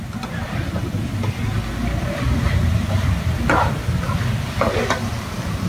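Metal spatula scraping and clinking against a wok as okra is stir-fried: one knock at the start, another a little before three and a half seconds in, and two more about a second later, over a steady low rumble.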